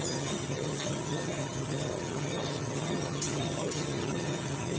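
Wood fire burning hard under a large steaming cauldron: a steady rumbling rush with a few sharp crackles.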